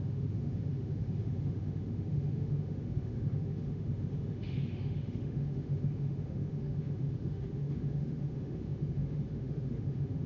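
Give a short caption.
Steady low rumble and hum of an Airbus A330-300's Rolls-Royce Trent 700 engines at idle, heard from inside the passenger cabin, with the aircraft waiting before its takeoff roll. The engine sound does not rise.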